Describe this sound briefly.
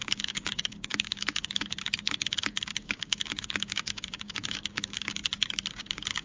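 Steady, fast typing on a TGR910ce mechanical keyboard with a brass plate, lubed and filmed Cherry Vintage Black linear switches and GMK keycaps: a dense run of key clacks.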